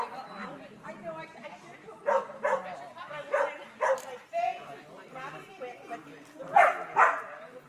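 A dog barking excitedly while running an agility course: short, sharp barks, often in quick pairs, about nine in all, with the loudest pair near the end. Faint voices in the background.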